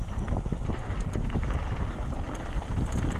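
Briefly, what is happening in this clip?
Wind buffeting the action camera's microphone during a fast downhill mountain-bike run, with the Trek Session downhill bike's tyres rumbling over the ground and the bike rattling and knocking over bumps.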